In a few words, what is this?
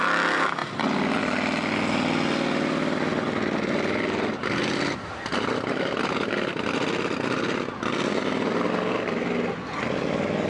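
truck engine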